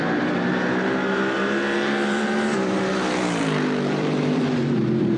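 Mercedes-Benz SLS AMG GT3's naturally aspirated 6.2-litre M159 V8 race engine running hard as the car approaches and passes. Its pitch drops about three seconds in as it goes by.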